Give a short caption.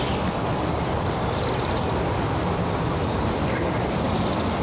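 Steady background hiss with a few faint, short high chirps scattered through it.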